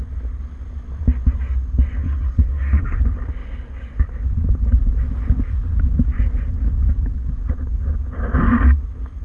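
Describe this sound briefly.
Wind buffeting the microphone and water rushing along the hulls of a sailing catamaran under way.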